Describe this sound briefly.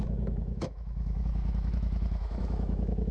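Side-by-side UTV engine idling steadily, with scattered metallic clanks and knocks from a winch hook and strap being handled.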